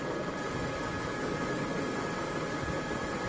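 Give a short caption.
Metal lathe running steadily while its cutting tool turns an external trapezoidal thread on a steel bar.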